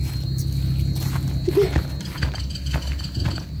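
A garden hose swung as a jump rope, slapping the grass, with feet landing on it: a few faint knocks, the sharpest about two seconds in, over a low steady hum.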